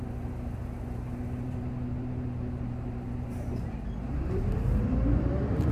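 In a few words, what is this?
bus engine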